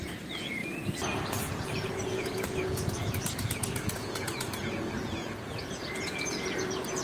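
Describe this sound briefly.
Small birds chirping again and again over a steady outdoor background noise.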